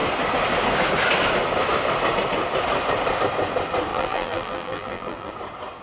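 Container wagons of a JR Freight train passing, steel wheels rattling over the rails, with one sharp click about a second in. The sound fades away over the last two seconds as the end of the train goes by.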